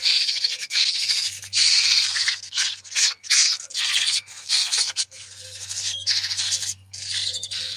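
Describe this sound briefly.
House crow nestlings begging for food with high, noisy calls.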